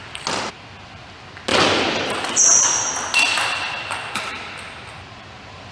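A few sharp clicks of a table tennis ball off bats and table, ringing on in a large hall, the loudest about one and a half seconds in.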